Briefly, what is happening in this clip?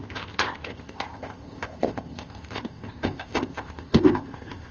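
Irregular clicks and knocks of a plastic aftermarket tail light housing being handled and fitted against a car's trunk lid.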